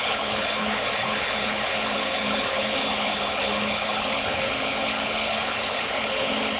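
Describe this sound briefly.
Porter-Cable router on a CNC machine running at 18,000 RPM, cutting a groove into plywood: a loud, steady machine noise with a low hum underneath.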